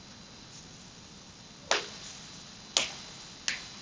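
Three separate key presses on a computer keyboard, sharp clicks about a second apart starting about halfway in, over faint room hiss.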